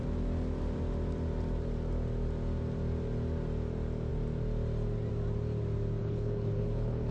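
Honda Talon X4 side-by-side's parallel-twin engine running at a steady, even pitch while driving a dirt trail, heard from on board, with a steady rushing hiss over it.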